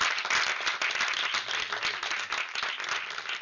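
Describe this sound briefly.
Audience applauding.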